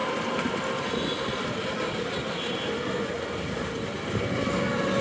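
Ride inside a moving cycle rickshaw: a steady rattle of the rickshaw's frame and wheels rolling over the street, mixed with the running of passing battery auto-rickshaws and rickshaws.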